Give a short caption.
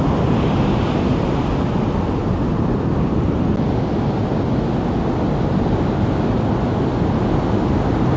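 Steady rush of breaking ocean surf, with wind noise on the microphone.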